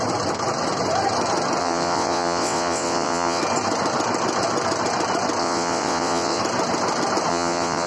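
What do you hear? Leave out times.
Small stationary engine running steadily with a fast, even chugging, driving a sugarcane juice crusher as cane is fed through its rollers.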